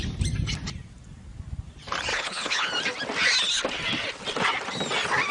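A low rumble for about the first second, then a short lull, then a troop of baboons calling over one another from about two seconds in.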